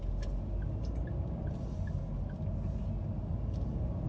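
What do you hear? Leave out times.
Low, steady rumble of a car driving in city traffic, swelling slightly a couple of times.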